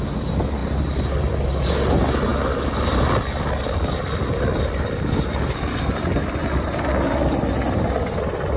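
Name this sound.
helicopter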